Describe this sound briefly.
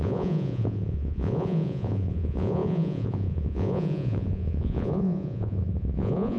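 Kawasaki Ninja ZX-10R's inline-four engine revved over and over while the bike stands still.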